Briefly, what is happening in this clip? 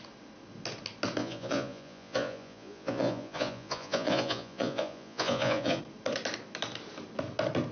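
Typing on a computer keyboard.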